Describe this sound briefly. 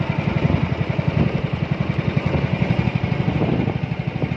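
Small fishing boat's engine running steadily underway, with a fast, even pulse.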